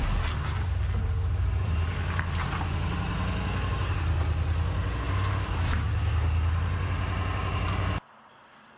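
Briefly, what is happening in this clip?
Ford Super Duty pickup trucks driving off-road, in three shots.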